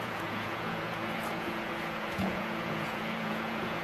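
A steady low hum with one soft knock about halfway through.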